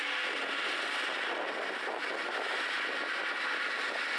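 John Deere 7500 self-propelled forage harvester chopping grass and blowing it into a silage trailer, with a Fendt 916 tractor's engine running alongside: a steady, dense mechanical drone with a faint high whine.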